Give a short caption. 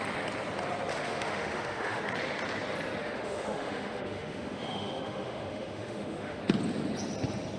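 Table tennis ball clicking off bats and table in rallies, over the chatter of voices in a large hall.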